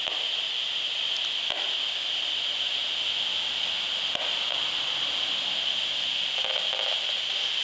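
Audio output of an HF 35C RF analyser held at a bank of smart meters: a steady hiss broken by scattered sharp clicks, a few close together near the end. The clicks are the analyser voicing the meters' pulsed radio transmissions.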